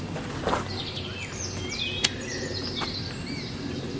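Wild birds singing: a run of short whistled chirps and sliding notes starting about a second in, over a steady low background hum, with one sharp click a little after two seconds.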